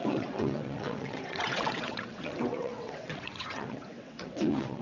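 Water slapping and lapping against the hull of a drifting fishing boat, with wind on the microphone, and one louder slap a little before the end.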